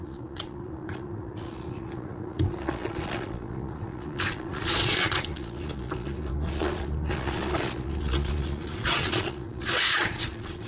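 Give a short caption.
Fresh ears of corn being husked by hand.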